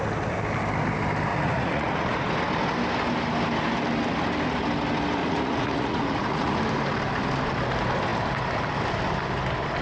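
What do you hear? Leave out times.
Pilatus PC-12's single turboprop engine running loud and steady as it lands and rolls out.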